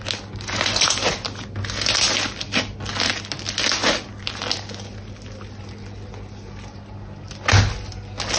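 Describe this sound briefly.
Crinkling and crackling of plastic piping bags and slime being handled.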